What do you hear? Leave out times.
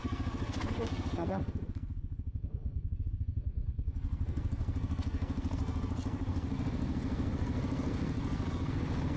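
Motorcycle engine running with a fast, even beat as the loaded bike is pushed along a dirt trail.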